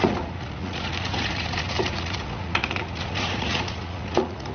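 Plastic packaging bag being snipped with scissors and crinkled as a white ABS plastic sink tap is pulled out and handled, with scattered clicks and light knocks of plastic. A steady low hum runs underneath.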